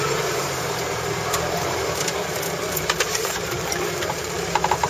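Off-road 4x4's engine running steadily at low revs, heard from on board as the vehicle drives over rutted dirt, with a few knocks and rattles near the end.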